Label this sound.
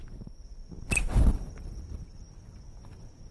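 slingshot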